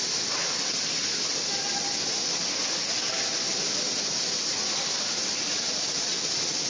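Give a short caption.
Wafer biscuit production line running: a loud, steady hiss of factory machinery that does not change.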